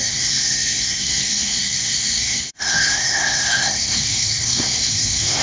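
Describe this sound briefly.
Outdoor daytime ambience.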